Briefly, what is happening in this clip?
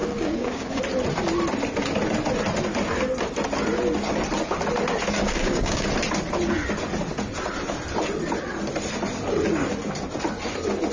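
Several domestic pigeons cooing in repeated wavering low calls.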